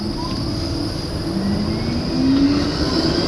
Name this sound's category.
Soundscapes > Urban